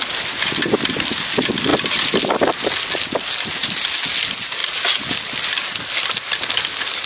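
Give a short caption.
Mountain bike riding fast down a rough, stony dirt trail, heard from a handlebar-mounted camera: continuous rattling with many sharp knocks and clatters as the bike hits stones and bumps, over wind on the microphone.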